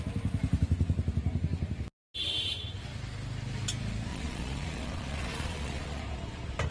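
A vehicle engine running close by, with a rapid low pulsing that grows louder over the first two seconds. The sound cuts out for a moment about two seconds in, then a steadier low engine hum continues with a few light clicks.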